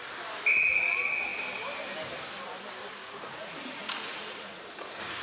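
Referee's whistle blown once about half a second in: a single steady high blast lasting about a second and a half. Under it are arena chatter and a few sharp knocks of play on the ice.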